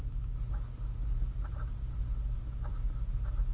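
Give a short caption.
A marker pen writing on paper: light, irregular scratching strokes as letters are formed, over a steady low hum.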